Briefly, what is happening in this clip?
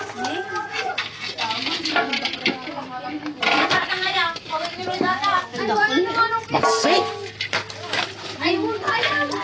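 Background voices talking, children among them, over scattered clanks and knocks of fish being handled in a metal basin.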